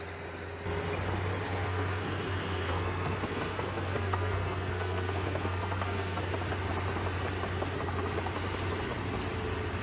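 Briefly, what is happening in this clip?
Diesel engine of a small earthmoving machine running steadily, with a strong low hum.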